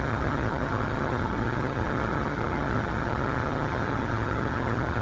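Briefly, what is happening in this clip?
Steady, loud low rumble of a vehicle running at constant speed, with a constant drone over it that holds even throughout.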